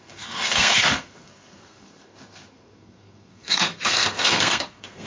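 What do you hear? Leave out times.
A single swish that swells and cuts off.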